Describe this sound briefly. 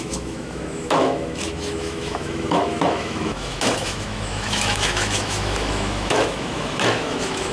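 Chopping with a knife on a wooden board: about a dozen sharp single strokes at uneven intervals, some in quick pairs.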